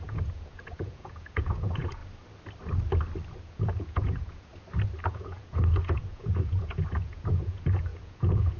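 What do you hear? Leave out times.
Small waves slapping irregularly against the hull of a sit-on-top kayak.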